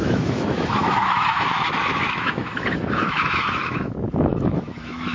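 Datsun 280ZX's tires squealing as it is thrown hard through the cones on poor tires: two long squeals, the first starting about a second in, and a short third one near the end, over the car's engine running beneath.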